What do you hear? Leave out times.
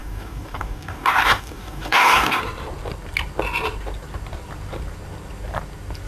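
Metal spoon and fork clinking and scraping on a ceramic plate as rice is gathered up: a few sharp clinks.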